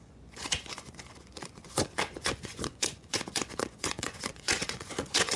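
A deck of paper playing cards being shuffled by hand: a quick, irregular run of sharp card snaps and flicks, beginning about half a second in.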